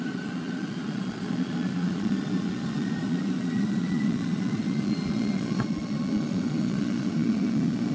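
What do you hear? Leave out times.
Boeing 757-200's turbofan engines spooling up to takeoff thrust, heard from inside the cabin.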